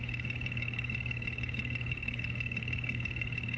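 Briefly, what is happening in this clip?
Jeep Cherokee 4.0L inline-six engine idling with a rapid, steady ticking knock while the number 5 spark plug wire is pulled off to kill that cylinder. The owner suspects the knock may involve the number 5 cylinder's combustion chamber or piston.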